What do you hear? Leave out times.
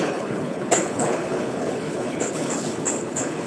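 New York City subway train arriving and running along the platform.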